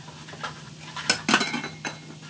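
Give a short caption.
Wooden spatula stirring diced onion and peppers in a stainless steel skillet.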